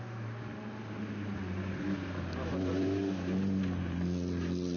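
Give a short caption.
Peugeot 106 rally car's four-cylinder engine revving hard through the gears, pitch climbing and dropping with short lifts between shifts.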